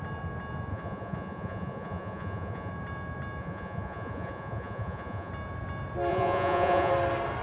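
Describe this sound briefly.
Diesel freight locomotive's multi-chime air horn sounding as it approaches a grade crossing.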